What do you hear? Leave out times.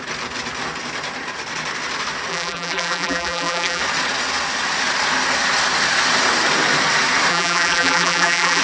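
Marx 490 toy steam locomotive with chugger running around O27 tinplate three-rail track, a steady mechanical whirring rattle that builds as it picks up speed.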